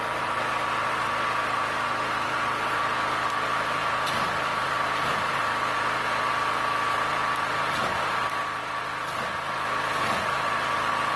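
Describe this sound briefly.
Multipro GG-3900/4 SW gasoline generator running steadily.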